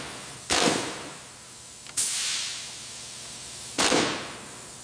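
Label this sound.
bangs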